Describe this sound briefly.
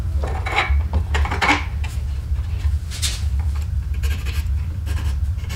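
A table saw running as it cuts a small strip of wood.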